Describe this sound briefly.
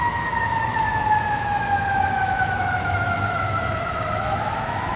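A siren wailing.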